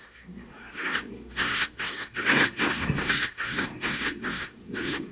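Aerosol spray paint can spraying in short hissing bursts, about two a second, starting about half a second in, as a metal part is given a quick coat of paint.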